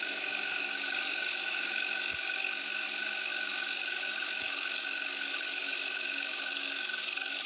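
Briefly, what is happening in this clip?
Lathe chisel cutting a spinning walnut plate blank on a wood lathe: a steady scraping hiss of the cut with a few held tones.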